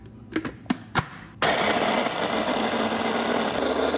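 A few plastic clicks as the lid and motor top of an electric food chopper are fitted. About one and a half seconds in, the motor starts and runs loudly, its blade chopping garlic, ginger, green chillies, onion and herbs.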